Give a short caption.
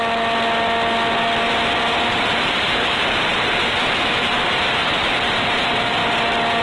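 Parkzone F27B Stryker's brushless electric motor and pusher propeller whining at a steady pitch under loud wind rush over the microphone in flight.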